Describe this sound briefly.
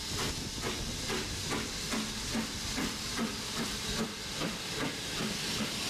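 Steam locomotive, a BR Standard Class 9F, pulling away under load past the listener.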